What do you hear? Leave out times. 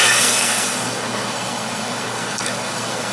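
A man breathing out heavily through his nose: a long hissing exhale.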